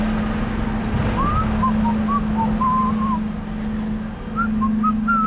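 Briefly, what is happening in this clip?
Dennis Elite refuse truck running with a steady low hum that drops out briefly a few times.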